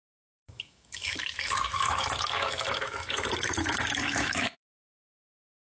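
Water pouring from a small tipped can into a miniature tin bucket, splashing and trickling for about four seconds before cutting off suddenly.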